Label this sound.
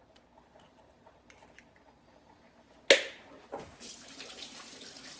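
egg cracking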